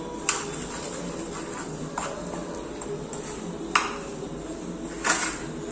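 Metal spoon stirring rice flour and jaggery syrup in a ceramic bowl: soft scraping with a few light clinks of the spoon against the bowl, about one every second or two.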